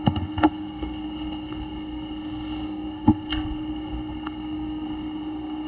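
A few keystrokes on a computer keyboard, the loudest about half a second in, over a faint steady hum.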